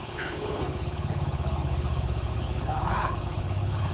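A small engine idling with a steady low, pulsing putter that comes up about a second in.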